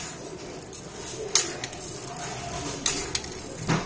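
Sugar being spooned into a stainless-steel mixer jar: a few light clicks of a plastic spoon tapping against the steel, the loudest near the end.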